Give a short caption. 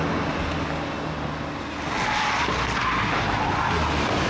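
Small Renault Clio hatchback driving up and slowing to a stop, engine running.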